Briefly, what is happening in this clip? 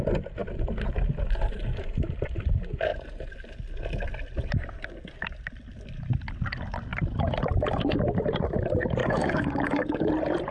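Underwater audio from a camera swimming over a reef wreck: scattered sharp clicks and crackle, with two longer surges of gurgling, churning water.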